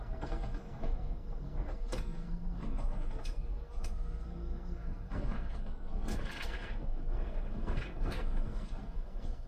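MAN Lion's City hybrid city bus heard from inside: a steady low rumble with many sharp knocks and rattles scattered throughout, under a faint steady hum.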